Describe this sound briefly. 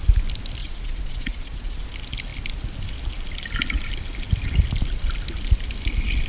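Underwater ambience picked up by a camera held under the sea over a rocky seabed.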